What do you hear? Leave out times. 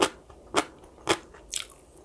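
Close-miked chewing of crunchy food.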